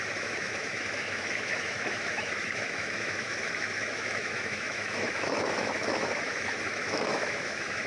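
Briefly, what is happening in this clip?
Steady rush of flowing water.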